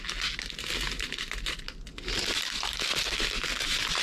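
Thin plastic bags of special-shaped diamond-painting drills crinkling and crackling as they are handled and folded, with many small sharp clicks. It eases off briefly about two seconds in, then picks up again louder.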